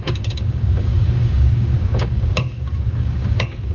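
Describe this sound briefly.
Hand ratchet clicking as suspension bolts are worked loose, with clinks of tools and metal parts; a steady low hum sits underneath.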